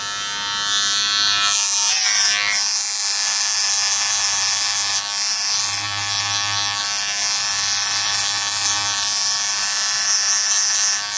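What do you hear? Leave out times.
Electric hair clippers buzzing steadily as they cut hair, with repeated bursts of high hiss as the blades pass through the hair.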